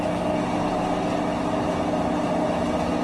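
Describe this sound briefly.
10-inch benchtop bandsaw with a 550 W motor running free with no cut: a steady mechanical hum of motor, wheels and blade. It is an idle-running noise test, the hum measuring about 55 dB.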